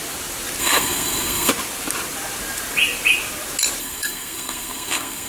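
A metal spoon clinking and scraping against a metal steamer pan and a bowl while scooping steamed egg and pork custard: a handful of separate sharp clinks, the loudest a little before three and a half seconds in.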